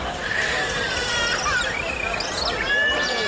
Istanbul, Beyoglu - Nightlife - Streetwalk at night
Hasnun Galip Sokak, Beyoğlu/Istanbul Province, Turkey, 8 August, 22:30